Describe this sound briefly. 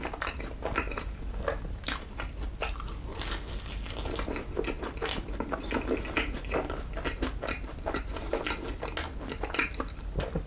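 Close-miked eating sounds: chewing, smacking and small wet mouth clicks of a crisp waffle filled with blueberry cream.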